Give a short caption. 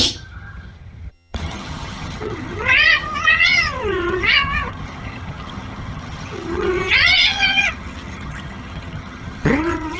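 A cat meowing.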